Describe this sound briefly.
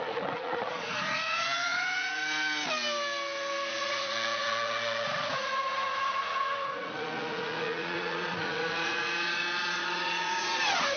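Ferrari Formula 1 car engine running at high revs.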